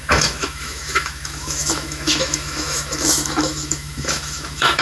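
Kitchen things being handled on a counter: a knock about half a second in, small taps and rustles, then two sharp knocks close together near the end, over a faint steady low hum.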